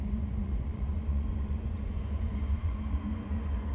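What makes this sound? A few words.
freight train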